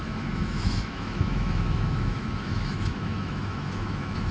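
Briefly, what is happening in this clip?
Electric hair clipper running with a steady buzz as it cuts short hair at the side of the head, with a few brief higher rasps along the way.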